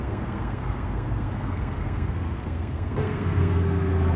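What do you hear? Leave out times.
Road traffic.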